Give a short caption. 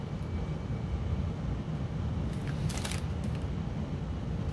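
Small plastic bags of diamond painting drills crinkling and rustling as they are handled.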